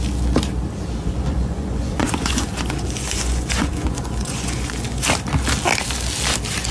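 Soft slime squeezed and kneaded by hand, clicking and crackling. There are a few separate clicks at first, then denser crackling from about two seconds in.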